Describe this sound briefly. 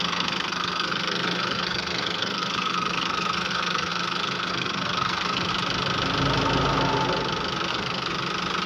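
Isuzu Elf 4x4 truck's diesel engine running steadily with a fast, even knock, turning the front wheel and hub.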